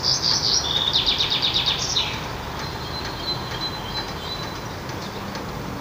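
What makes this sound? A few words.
songbird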